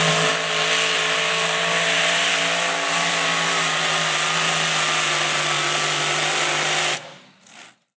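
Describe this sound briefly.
Modified pulling tractor's Hemi V8 engine running at full throttle under load on the track.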